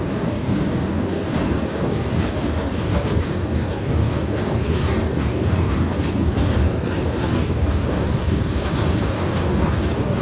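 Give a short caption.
Freight train of loaded rock hopper cars rolling past with a steady rumble, the wheels clicking over the rail joints.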